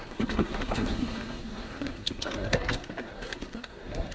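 Mountain bike rolling over a rough trail: the chain and frame rattle with a steady run of irregular clicks and knocks over a low rumble.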